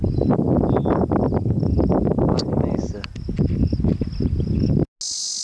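Wind buffeting the microphone, with rustling and handling knocks over a faint, steady, high insect trill. About five seconds in, the sound cuts off abruptly and a loud, steady, high-pitched insect chorus takes over.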